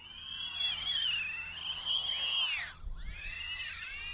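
iFlight Alpha A75 tiny whoop's motors and propellers whining in flight, the pitch rising and falling with the throttle, with a sharp upward sweep and drop about two and a half seconds in. Wind rumbles on the microphone underneath.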